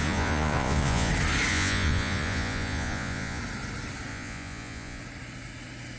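A vehicle passing and receding, a rumble and hiss loudest at the start that fades away over several seconds, leaving a faint low hum.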